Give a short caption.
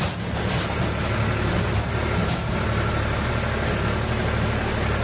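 Small tractor's engine running steadily as it crawls over a rocky creek bed, with scattered knocks and rattles from the stones.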